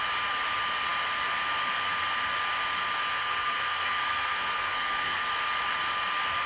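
Steady hiss with a constant thin high whine, holding at one level throughout: continuous background noise such as a fan or electrical hum.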